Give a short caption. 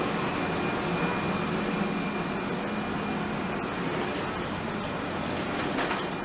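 Amtrak Acela Express train with a steady rumble and a faint high whine.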